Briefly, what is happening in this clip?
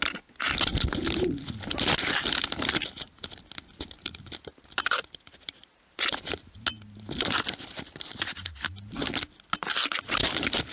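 Rough, irregular scraping, crackling and thumping from a harness-mounted camera on a jämthund hunting dog as it struggles with an attacking wolf, with fur and forest undergrowth rubbing against the microphone. Short quieter lulls break up the commotion.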